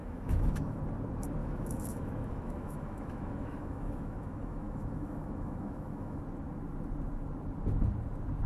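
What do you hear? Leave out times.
Steady road and tyre noise of a car driving on an expressway, heard from inside the cabin.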